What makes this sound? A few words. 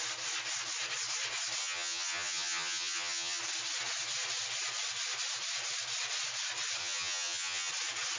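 sanding block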